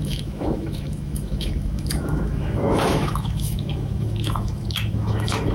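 A person chewing a bite of breaded fish stick: faint chewing and mouth sounds, with soft clicks, and a brief louder thud at the very end.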